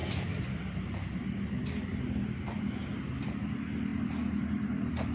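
Steady low rumble of distant road traffic, with faint light ticks about once a second.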